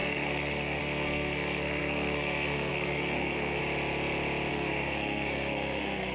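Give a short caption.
Briggs & Stratton lawn mower engine running steadily at speed. The engine was earlier run without oil and has a scored cylinder, burnt valves and a badly worn piston with a lot of side play.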